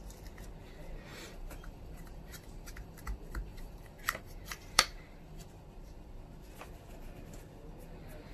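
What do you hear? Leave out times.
Soft handling of pastry dough and plastic pastry stamp molds on a stone counter, with a few sharp clicks and taps.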